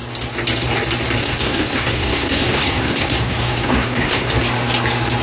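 Water running steadily into a bathtub, an even splashing hiss that swells about half a second in.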